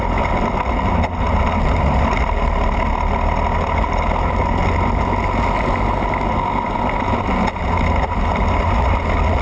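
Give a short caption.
Racing go-kart engine running hard at speed, heard from on board the kart, loud and continuous with a heavy low rumble beneath. Its level dips briefly a few times.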